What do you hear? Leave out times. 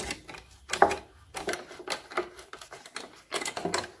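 Electric power tool running steadily on wood, with a constant whine.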